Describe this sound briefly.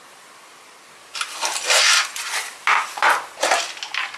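Plastic bag clips, metal clips and other small items clattering and clicking as they are handled and dropped into clear acrylic organizer boxes: a quick run of rattles with several sharp clicks.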